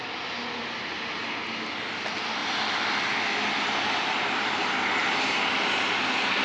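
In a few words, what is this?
jet engine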